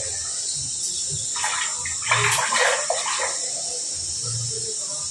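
Buttermilk sloshing and splashing in a steel pot for about two seconds, starting near two seconds in, as fresh butter is scooped out of the churned buttermilk by hand.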